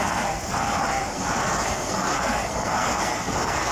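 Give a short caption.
Eurostar high-speed train passing at speed.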